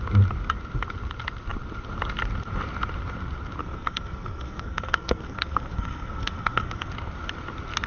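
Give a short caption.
Wind rushing over a camera microphone on a parasail harness in flight, a low rumble with a steady high whine and many irregular clicks and taps from the rig.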